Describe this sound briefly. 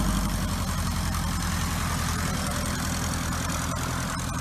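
A yellow Piper Cub light aircraft's engine and propeller running at taxi power.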